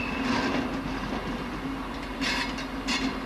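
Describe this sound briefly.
Steel wheels squealing on the rails as a diesel shunting locomotive rolls slowly past, over its steady engine hum.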